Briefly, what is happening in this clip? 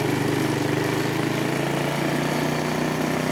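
Small engine of a rebuilt 1969 mini buggy running steadily as the buggy drives along.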